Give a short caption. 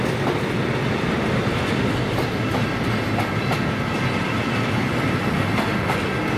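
A long rake of bogie oil tank wagons rolling steadily past. The wheels clatter over the track with a continuous rumble and many short clicks.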